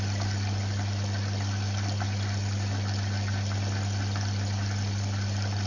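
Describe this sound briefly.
Aquarium pump or filter humming steadily on mains power, with a faint trickle of water running in the tank.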